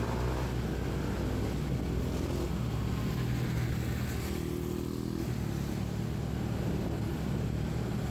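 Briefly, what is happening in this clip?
Steady motorcycle engine and wind rumble while riding through city traffic, with other motorbikes and cars passing close by.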